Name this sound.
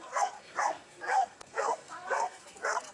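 dog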